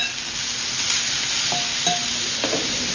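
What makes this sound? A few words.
sizzling food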